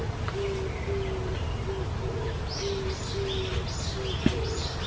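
Forest birds calling: a steady run of short, low hooting notes, about three a second, with a small bird's high chirping phrase about two and a half to three and a half seconds in. A sharp knock, like wood against wood, comes near the end.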